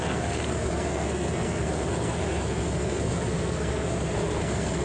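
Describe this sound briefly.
Warbird radial piston engines idling steadily as they warm up on the ramp, a constant low, many-toned rumble with no change in pitch.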